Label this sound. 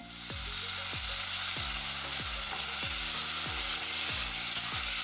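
frying food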